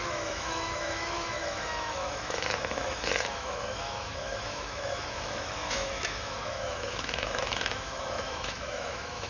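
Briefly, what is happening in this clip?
Electric hand mixer beating stiff spätzle dough, its motor whirring steadily.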